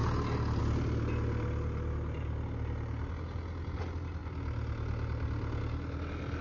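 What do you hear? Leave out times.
Diesel tractor engine running steadily.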